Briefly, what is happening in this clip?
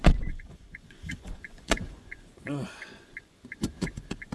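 Handling noises around a Nissan Leaf.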